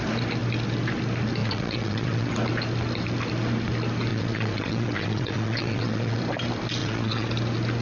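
Close-miked chewing with the mouth closed: many small wet clicks and squelches, over a steady low hum.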